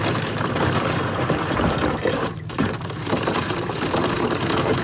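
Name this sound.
pouring liquid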